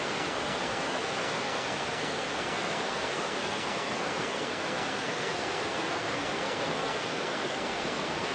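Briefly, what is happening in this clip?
Steady rush of river water pouring through a rock gorge, an even wash of noise with no breaks.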